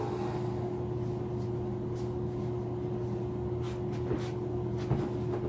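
Room tone: a steady low hum, with a few faint clicks and a soft rustle.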